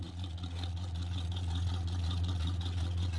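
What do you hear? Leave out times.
Rat rod pickup's engine running with a deep, steady drone as the truck drives across gravel.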